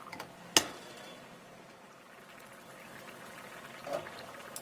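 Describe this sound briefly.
Pork spare ribs in tomato sauce bubbling at a simmer in a pan.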